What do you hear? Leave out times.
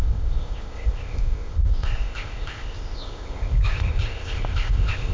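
Birds calling in repeated runs of short, harsh calls, over a loud, steady low rumble.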